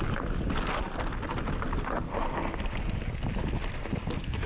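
Transition Patrol full-suspension mountain bike rolling fast down a steep dirt trail: a continuous rumble of knobby tyres over dirt and stones, with irregular clattering knocks from the chain and frame on every bump.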